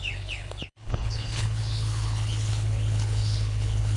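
Birds chirping in short falling calls for about the first second, then a sudden loud thump and a steady low hum.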